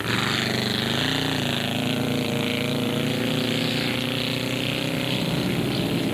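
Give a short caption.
Racing car engines running hard on a dirt track, their pitch climbing slowly as a car accelerates, with tyre and gravel noise.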